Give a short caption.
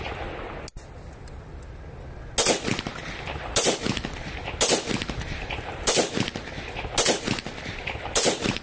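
.44 bore AK-47-style rifle fired shot by shot in single-fire mode: thirteen sharp gunshots, one.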